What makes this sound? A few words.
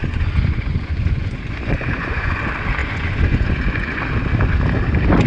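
wind noise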